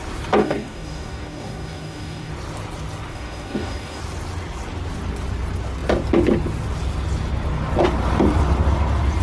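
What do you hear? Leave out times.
Degreaser sprayed from a pump sprayer's wand onto plastic wing mirror parts: a steady hiss of spray.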